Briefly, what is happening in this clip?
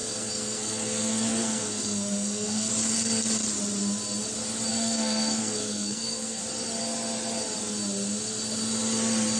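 Bissell upright vacuum cleaner running steadily over a rug, its motor tone dipping and wavering slightly as it is pushed back and forth.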